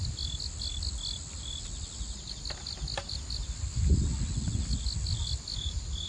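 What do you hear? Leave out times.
Insects chirping outdoors in short, repeated pulsed trills, over a steady high-pitched insect whine, with gusty wind rumble on the microphone.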